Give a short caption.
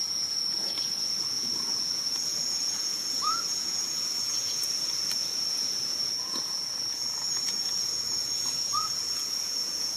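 Steady high-pitched insect drone.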